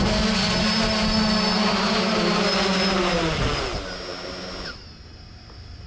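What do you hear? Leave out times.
Holybro X500 V2 quadcopter's four electric motors and propellers running at a steady hover hum.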